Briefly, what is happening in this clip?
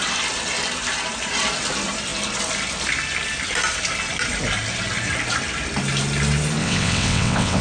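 Beef soto broth sizzling and bubbling in a black iron pan on a gas stove, with a metal spoon clinking and scraping against the pan.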